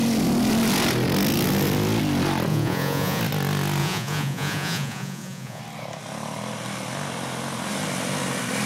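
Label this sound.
ATV engine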